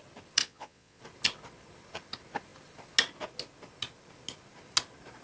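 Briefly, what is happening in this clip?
Close-miked chewing of a crisp raw crab-claw herb salad.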